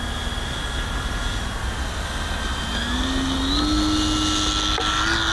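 RC P-40B Warhawk model's electric motor and propeller whining at a distance, the pitch stepping up from about three seconds in as the throttle opens for the takeoff run. A single sharp click about five seconds in.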